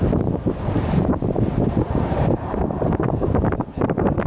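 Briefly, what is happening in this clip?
Wind buffeting the microphone, loud and gusty, in rapid irregular bursts.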